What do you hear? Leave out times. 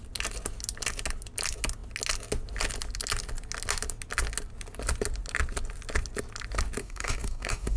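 Plastic screen bezel of an HP 14 Chromebook being pried and peeled off its double-sided tape with a metal prying tool.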